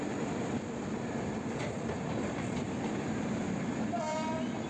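Coaches of a passing passenger express rolling close by on the adjacent track: a steady rail rumble with wheel clatter. A short, high tone sounds briefly about four seconds in.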